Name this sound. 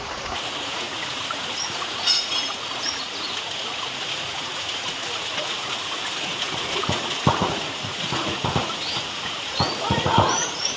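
rain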